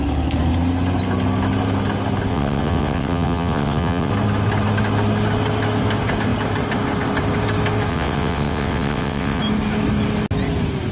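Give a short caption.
CAT D6R crawler bulldozer's diesel engine running under load as the machine pushes earth.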